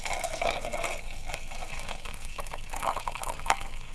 Sound effects > Objects / House appliances
Coffee Poured into Steel Tumbler
8 oz of coffee poured from a carafe into a stainless steel Kinto Travel Tumbler. Recorded with Zoom F3 and SO.1 omni mics.
coffee, liquid, metal, tumbler